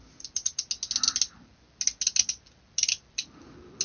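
Unidirectional dive bezel of a Nove thin diver watch being turned by hand. Its ratchet clicks rapidly in four short runs of clicks, with brief pauses between them.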